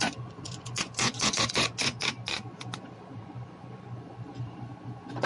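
A quick run of sharp clicks and taps lasting about two and a half seconds, then one loud click near the end, over a low steady hum.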